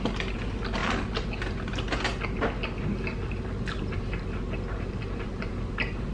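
Close-miked chewing of a crunchy fried onion ring dipped in ranch: irregular small crunches and wet mouth clicks, busiest in the first few seconds, with a few sharper clicks later.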